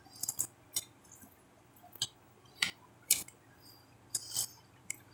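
Close-up eating sounds of a person chewing soft fish moqueca and rice eaten by hand: faint, scattered wet mouth clicks and lip smacks, about ten in all.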